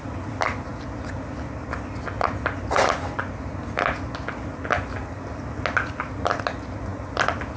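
Bubbles of a red silicone pop-it fidget toy being pressed one by one on its 'fun side', a string of about a dozen sharp pops at an uneven pace.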